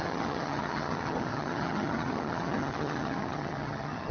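Scania truck with trailers driving past on a road: steady engine and tyre noise, with a short horn toot near the end.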